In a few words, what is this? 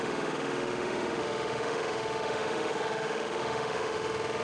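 engine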